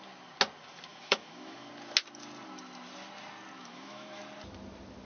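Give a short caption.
Small hand tools and small plastic parts being handled on a hard floor.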